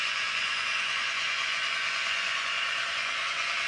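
Sound decoder of a Piko class 118 model diesel locomotive playing its diesel engine sound through the model's small speaker as the locomotive runs. The sound is steady and thin, with almost no bass.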